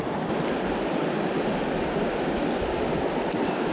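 Shallow river rapids rushing steadily over rocks.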